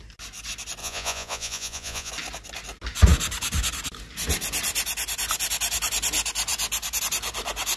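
Felt-tip marker scrubbing back and forth on a smooth sheet while colouring in, a rapid scratchy rub at about five strokes a second that steadies and grows louder in the second half. A single thump about three seconds in.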